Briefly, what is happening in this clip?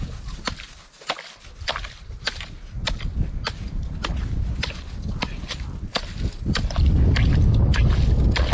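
Firewood being chopped.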